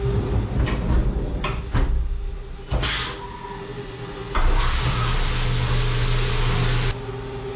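A CNC machining center working on an aluminum LS engine block: a steady machine hum with a few sharp clicks and knocks, a short hiss, then a loud steady hiss for about two and a half seconds that cuts off suddenly.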